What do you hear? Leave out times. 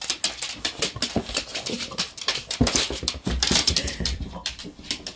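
A small dog scrambling after a ball on a hard laminate floor: a rapid, irregular clicking and scuffling of claws and ball.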